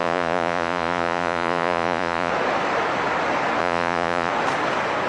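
Muddy river in flash flood, its fast floodwater rushing in a steady, even hiss.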